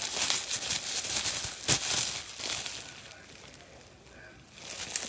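Bubble wrap crinkling and crackling as it is handled to unwrap a small item, with one sharp crackle about one and a half seconds in. It dies down briefly, then starts again near the end.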